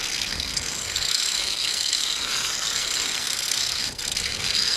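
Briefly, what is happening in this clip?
Scraper cutting across the outside of a large blue pine bowl spinning on a wood lathe at 500 RPM: a steady scraping hiss with a few brief breaks.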